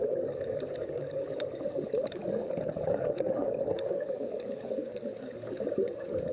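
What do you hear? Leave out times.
Underwater sound picked up through a camera housing: a steady muffled rushing of water.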